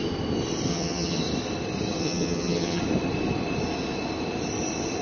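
Moving train heard from on board: a steady rumble of wheels on the rails, with a faint high squeal of the wheels held underneath.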